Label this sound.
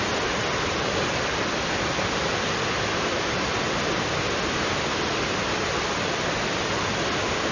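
waterfall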